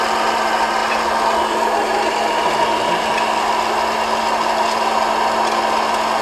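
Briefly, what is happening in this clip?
Hot air popcorn popper running steadily, its fan motor humming as it blows green coffee beans around the roasting chamber.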